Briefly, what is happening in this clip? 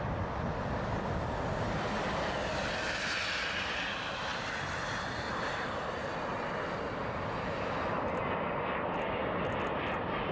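Airbus A380-800 jet airliner on final approach, flying low: the steady roar of its four turbofan engines, with whining tones that slide down in pitch as it passes.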